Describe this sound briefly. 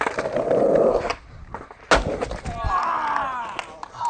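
Skateboard wheels rolling over stone paving in repeated short runs, with sharp clacks of the tail popping and the board slapping down on stone several times.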